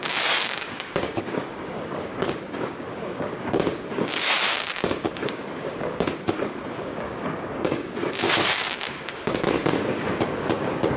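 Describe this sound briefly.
A 36-shot fireworks cake firing: a quick, uneven string of sharp launch thumps and bangs.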